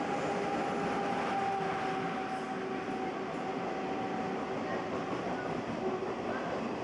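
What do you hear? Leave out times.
An Indian Railways express train passes through the station at speed, hauled by an electric locomotive: a loud, dense rumble with wheel clatter from the coaches.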